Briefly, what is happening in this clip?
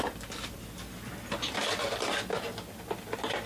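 Sealed foil trading-card packs being handled and stacked on a table.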